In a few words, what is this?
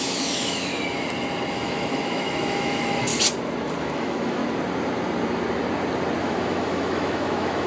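locomotive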